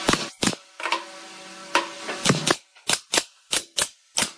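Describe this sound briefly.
Pneumatic nail gun firing again and again into wooden slats, sharp single shots at irregular intervals, sometimes several in quick succession.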